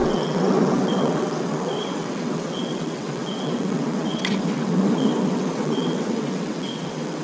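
Steady outdoor background noise, with a faint high chirp repeating roughly every three-quarters of a second and a single sharp click about halfway through.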